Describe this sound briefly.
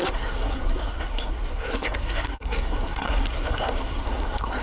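A person slurping up wheat noodles and chewing them, close to the microphone.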